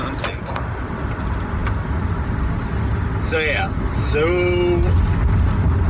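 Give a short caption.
Steady low road and engine rumble inside a moving car's cabin.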